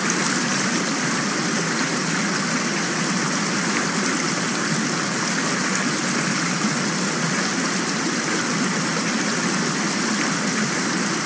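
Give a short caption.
Recorded rain falling steadily, an even rushing hiss with no breaks or single drops standing out.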